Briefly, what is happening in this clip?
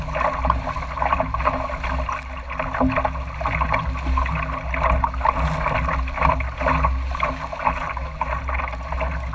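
Water rushing and splashing steadily along the hull of a small sailing dory under way through choppy water, full of small splashes, with a low wind rumble on the microphone.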